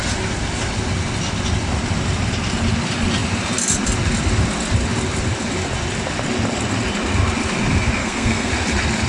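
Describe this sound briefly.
SM42 diesel shunting locomotive's engine running under power as it pulls away, with a train of open wagons rolling past over the rails.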